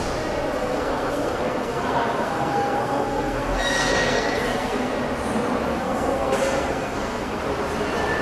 Nossa Senhora do Pópulo, Portugal - Varanda Interior
Balcony inside main entrance. Recorded with Sony PCM-D50
Caldas da Rainha, Portugal, 4 March 2014